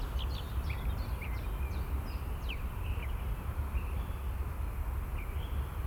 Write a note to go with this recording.
Im Gruga Park Gelände am Pergola Garten nahe der Skulptur Kindergruppe von Heinrich Adolfs. Die Klänge der Vogelstimmen, ein Flugzeug kreuzt den Himmel an einem kühlen Frühjahrstag. Inside the Gruga Park at the Pergola garden near the sculpture child group by Heinrich Adolfs. The sound of the bird voices and a plane crossing the sky. Projekt - Stadtklang//: Hörorte - topographic field recordings and social ambiences